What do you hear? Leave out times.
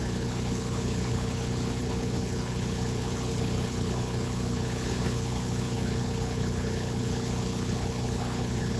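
Pressure washer running steadily through an undercarriage-cleaner attachment: a constant motor-and-pump hum under the hiss of water jets spraying the underside of a riding mower's cutting deck.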